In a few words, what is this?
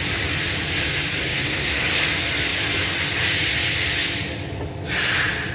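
hiss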